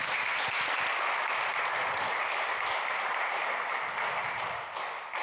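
Small audience applauding, the clapping slowly dying down and then cut off abruptly near the end.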